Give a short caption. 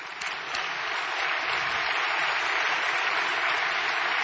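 Audience applauding.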